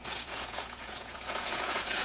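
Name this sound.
plastic bag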